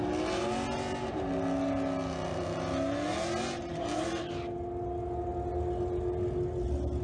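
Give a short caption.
Car engines idling with a steady low rumble.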